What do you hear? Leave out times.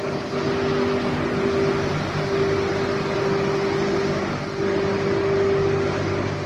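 Wire-mesh-belt shot blasting machine running: a steady mechanical noise with a loud, wavering hum.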